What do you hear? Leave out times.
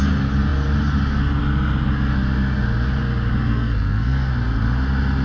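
2008 Polaris Dragon Turbo snowmobile running along the trail, heard from the rider's seat, its engine pitch rising and falling with the throttle.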